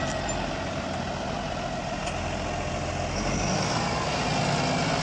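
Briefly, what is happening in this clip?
Deutz-Fahr 6165 TTV tractor's six-cylinder diesel engine running steadily under load while pulling a Lemken Juwel 7 reversible plough, with a faint whine that glides up and down in pitch.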